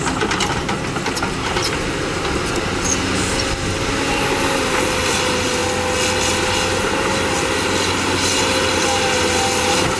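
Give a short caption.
CAT 320D hydraulic excavator's diesel engine running steadily under load, with a constant hum and a steady high tone.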